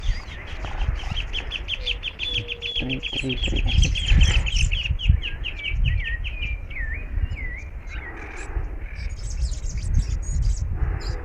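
A small songbird sings a fast, even trill of high notes lasting about four seconds, then a few slurred notes that dip and rise. Wind rumbles on the microphone underneath.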